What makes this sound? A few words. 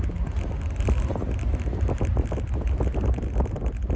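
car engine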